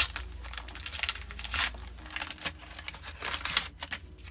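Small kraft paper bag being opened by hand, the paper crinkling and rustling in a handful of short bursts.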